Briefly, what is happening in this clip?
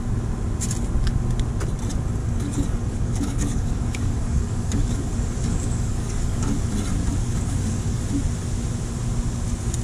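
Metal tongs clinking and scraping on a steel grill grate in short, irregular clicks as bacon-wrapped jalapeno poppers are lifted off one by one, over a steady low hum.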